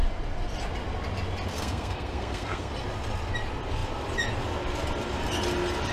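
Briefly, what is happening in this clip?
A long train of empty container flat wagons rolling past.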